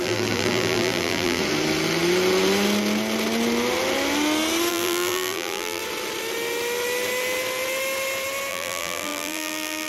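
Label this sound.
brushless motor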